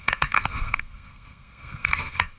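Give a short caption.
Close handling noise: jacket sleeves rustling and fishing tackle being handled right at the microphone. It comes as irregular clicks and scratchy rustles in several short clusters while the hook is baited and the spinning rod taken up.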